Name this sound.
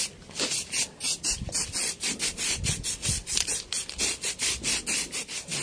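spray paint can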